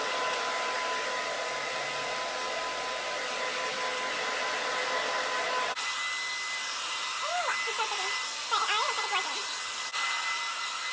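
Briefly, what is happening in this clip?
Handheld hair dryer running steadily on medium heat and high airflow: a constant blowing hiss with a steady whine.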